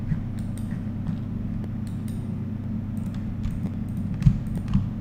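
Scattered faint clicks of a computer mouse and keyboard keys while editing, over a steady low electrical hum.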